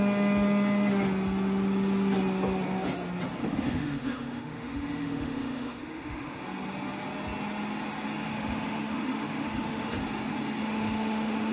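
Electric juicer switching on abruptly and running, its motor humming steadily under a dense grinding as potato pieces are pushed down the chute and shredded to draw out their liquid.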